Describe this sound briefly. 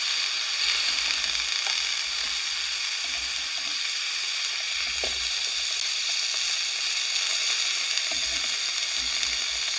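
Frozen pork belly slices sizzling in a hot waffle maker.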